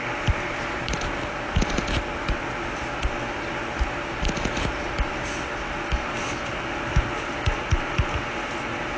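Light, irregular taps of a finger on a phone's touchscreen, over a steady faint hiss.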